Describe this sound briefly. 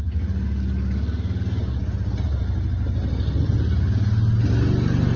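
Four-wheeler (ATV) engine running at a steady low speed with the snow plow attached.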